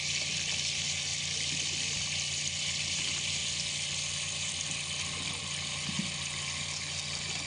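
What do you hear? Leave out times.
Water rushing along the long drinking trough of a pigeon transport trailer as it fills, over a steady low hum.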